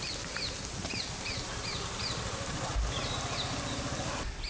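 Butter sizzling under pav buns toasting on a wide pan, a steady hiss that stops shortly before the end. Over it come high chirps repeating two or three times a second, and there is one low thump about three seconds in.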